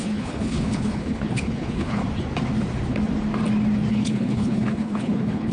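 Close-up chewing of food, with small wet mouth clicks every half second or so, over a steady low hum.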